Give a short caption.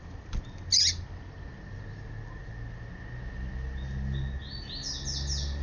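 Female yellow-bellied seedeater (papa-capim) calling.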